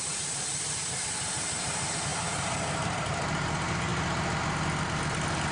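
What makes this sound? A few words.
sawmill engine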